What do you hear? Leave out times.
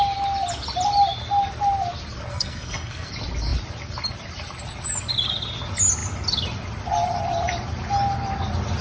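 Aviary finches and canaries chirping and calling over one another, with short high chirps, trills and a quick ticking series.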